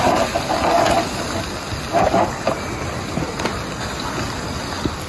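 Kebab meat in a grill basket sizzling over hot charcoal, with fat crackling on the coals. The crackles come thickest in the first second and again around two seconds in.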